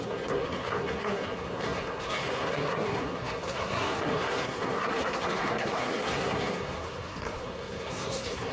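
Tracked demolition excavator running steadily with a held hum while its crusher jaws work concrete rubble: repeated irregular knocks, crunches and clatter of breaking and falling concrete, busiest in the middle.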